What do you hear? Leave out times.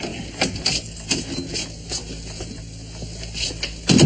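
Scattered small clicks and knocks.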